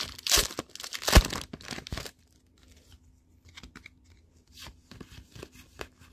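Foil wrapper of a Pokémon card booster pack torn open and crinkled by hand, loud tearing and rustling for about two seconds. Then faint clicks as the cards are handled and slid apart.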